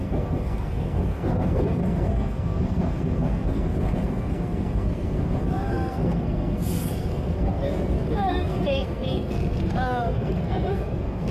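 Steady low rumble of a commuter train running at speed, heard from inside the passenger car.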